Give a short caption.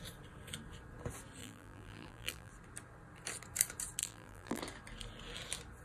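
Washi tape rolls handled and tape strips peeled off a wooden board: faint light rustling and scattered clicks.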